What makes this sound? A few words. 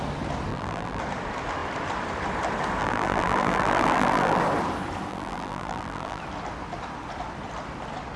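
horse hooves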